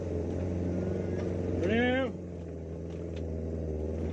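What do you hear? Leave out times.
Suzuki Jimny's engine heard from inside the cabin, pulling steadily under load up a steep dirt climb.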